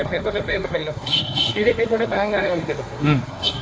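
A man's voice over busy street traffic, with a short vehicle horn toot about one and a half seconds in.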